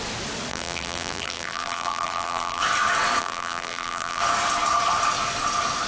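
Cat urinating into a toilet bowl: a steady trickle of liquid into water that starts about one and a half seconds in.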